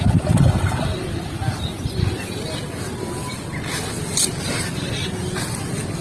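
A wet cast net pulled out of a pond with a splash, then gathered in by hand, its mesh rustling, with low thuds in the first second and one sharp swish about four and a half seconds in.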